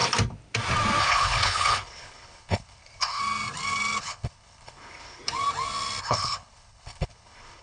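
Pioneer CLD-2950 LaserDisc player's disc-loading motor driving its plastic gear train: four short whirring runs of about a second each, with a whine in them, the last ending in a sharp click.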